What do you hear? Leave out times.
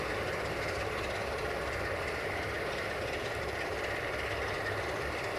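Diesel engine of a CFR class 060-DA diesel-electric locomotive running with a steady low rumble as the locomotive moves slowly away while shunting.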